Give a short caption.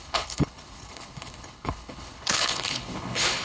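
A foil trading-card pack torn open.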